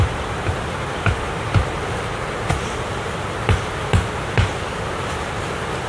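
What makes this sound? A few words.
knocking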